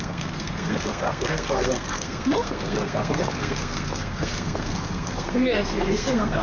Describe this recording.
People are discussing on the platform, one gives explanations about how he made his christmas gift hidden, as it was so much uggly. The train to Paris arrives and a few time later, leaves the platform.